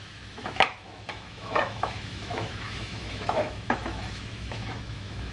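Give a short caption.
A wooden spatula stirring chicken pieces and potato chunks in a nonstick wok, making irregular scrapes and knocks against the pan over a low steady hiss.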